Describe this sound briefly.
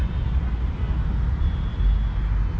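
City street traffic rumbling steadily, with vehicle horns honking a few times.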